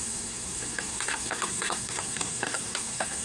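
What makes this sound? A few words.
utensils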